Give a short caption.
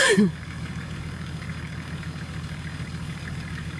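Off-road SUV engine revving hard under load in two long surges, rising and falling in pitch, as it claws up a steep rutted slope.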